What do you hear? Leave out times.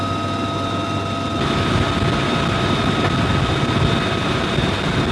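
Helicopter turbine engines and rotor running in flight: a continuous rotor noise with a steady high turbine whine.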